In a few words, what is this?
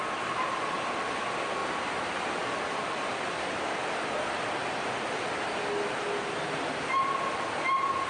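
insect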